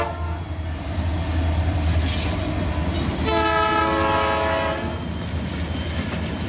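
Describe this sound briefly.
A freight train approaching behind two diesel locomotives, the engines' rumble growing steadily louder.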